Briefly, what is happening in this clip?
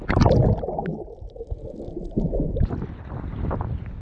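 Seawater splashing and rushing around a camera riding on a surfboard.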